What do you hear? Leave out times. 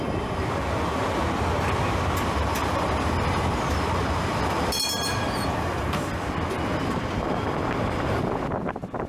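Heritage tram running along street track, heard from the window: a dense rolling rumble and rush of air.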